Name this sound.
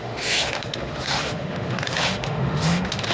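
spray paint can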